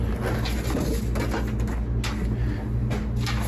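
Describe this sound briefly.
Scattered light clicks and rustles of objects being handled, over a steady low hum.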